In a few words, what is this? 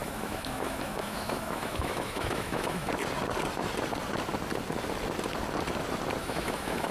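footsteps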